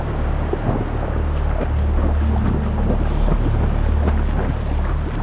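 Wind buffeting the microphone over water, a steady low rumble with many small irregular ticks and splashes.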